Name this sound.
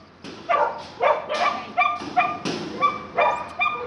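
dog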